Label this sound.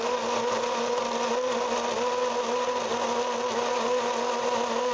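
blender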